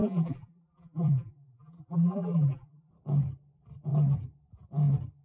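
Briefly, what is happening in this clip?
Male lion roaring: a handful of long, deep roars that grow shorter.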